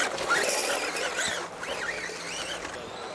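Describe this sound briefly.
Electric RC rally cars' motors whining, with several overlapping whines rising and falling in pitch as the cars speed up and slow down.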